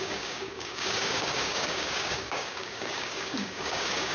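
Rustling and crinkling of wrapping paper and a plastic trash bag being handled and stuffed, with a sharp click about two and a half seconds in.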